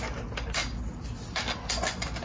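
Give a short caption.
Rapid, irregular metal clicks and clinks from a bearing press kit as it is closed up around the trailing arm bushing and its threaded screw is turned by hand.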